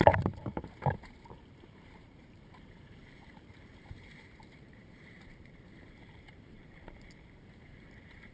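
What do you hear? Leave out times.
Water sloshing and splashing around wading legs in shallow swamp water.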